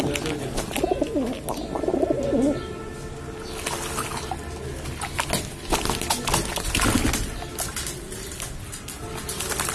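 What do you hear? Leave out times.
Domestic pigeon bathing in a plastic basin of water.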